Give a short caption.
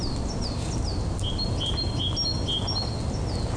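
A songbird sings short, repeated twittering phrases in several bouts over a steady low background rumble.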